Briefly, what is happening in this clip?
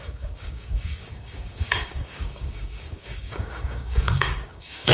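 Hands rubbing dry flour over a stack of layered roti dough and a wooden rolling pin rolling it out on the worktop, with soft scraping and light knocks.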